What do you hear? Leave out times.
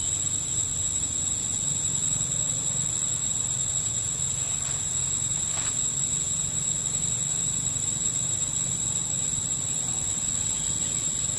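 Insects droning in a steady, unbroken high-pitched whine, over a low, even background hum.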